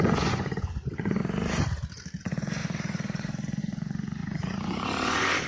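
Patron Sport 250 motorcycle engine revving as the bike pulls away, with brief breaks in the note about a half and one and a half seconds in, then a steady run and revs climbing near the end.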